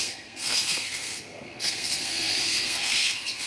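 A hissing jet, in three bursts: two short ones, then a longer one of more than two seconds.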